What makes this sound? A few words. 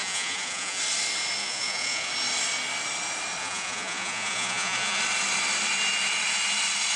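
jet engine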